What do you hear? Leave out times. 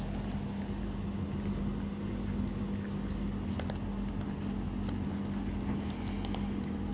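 Puppies eating dry kibble from steel bowls: scattered small crunches and clicks of kibble against the bowls.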